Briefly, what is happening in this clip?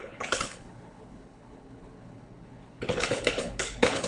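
Fast typing on a computer keyboard, in quick runs of keystrokes broken by short pauses.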